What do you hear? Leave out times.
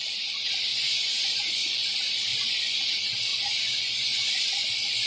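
Pork rib steaks sizzling steadily on a very hot flat-top griddle, a constant even hiss.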